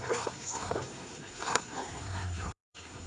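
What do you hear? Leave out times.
Raw chicken roll being pressed and turned in panko breadcrumbs by hand: a crackly, uneven rustle with small clicks.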